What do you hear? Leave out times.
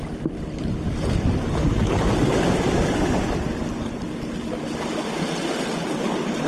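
Small waves washing against the rocks of a harbour breakwater, over a steady engine drone.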